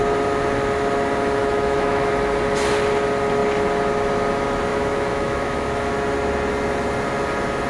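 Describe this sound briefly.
3000-ton hydraulic hot forming press running under load, pressing a red-hot steel plate into a dished tank head, with a steady whine of several stacked tones.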